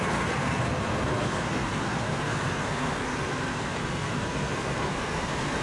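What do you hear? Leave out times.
Loaded double-stack container well cars of a BNSF intermodal freight train rolling past: a steady noise of steel wheels on rails with a faint, steady high squeal.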